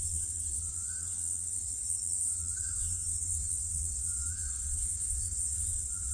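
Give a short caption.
Steady high chirring of crickets over a low hum.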